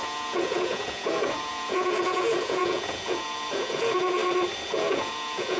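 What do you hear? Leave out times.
Cube 3 3D printer printing.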